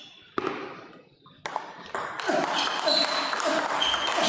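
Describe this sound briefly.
Table tennis rally: the ball pinging off the paddles and bouncing on the table.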